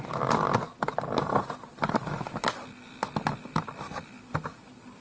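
Handling noise of a plastic inkjet printer being shifted on a bed: scattered light clicks and knocks from the casing, with soft rustling of the bedding in the first second or so.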